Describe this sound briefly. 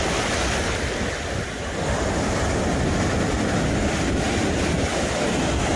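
Pacific surf washing up the beach.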